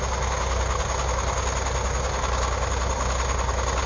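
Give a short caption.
Shantui SD22 crawler bulldozer's diesel engine running steadily under load as the dozer pushes a pile of soil with its blade.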